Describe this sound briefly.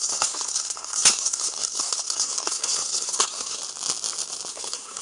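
A 60-gram Tuono Scoppiettante firecracker burning with a hiss and scattered crackles.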